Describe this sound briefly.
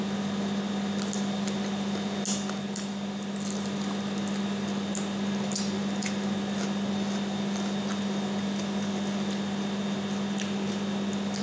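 Close-up eating sounds: wet chewing, lip-smacking and finger-licking while eating sticky glazed chicken by hand, heard as scattered small clicks and smacks over a steady low hum.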